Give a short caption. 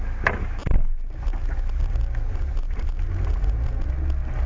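Steady low rumble of a car's engine and tyres heard from inside the cabin while driving.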